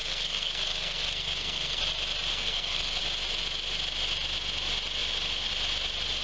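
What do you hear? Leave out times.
Vibrating coffee bean sorting sieve running steadily: a low motor hum under a continuous high rattle of green coffee beans travelling over its stainless steel wire mesh screens.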